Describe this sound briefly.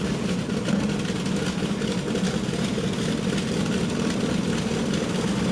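Wright R-3350 Turbo Compound 18-cylinder radial engines of a Lockheed L-1049G Super Constellation running at idle on start-up.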